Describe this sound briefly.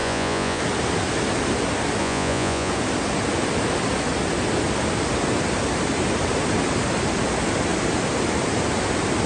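Dunn's River Falls: water cascading over limestone terraces into shallow pools, a steady, dense rush.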